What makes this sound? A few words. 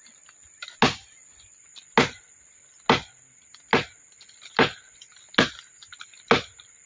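machete chopping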